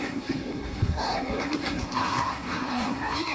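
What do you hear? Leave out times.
Geese calling.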